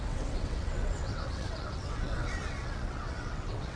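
Birds calling several times, over a steady low rumble.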